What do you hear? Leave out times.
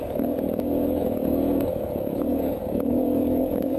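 Beta 300 RR two-stroke dirt bike engine on the move, its pitch rising and falling as the throttle is opened and closed.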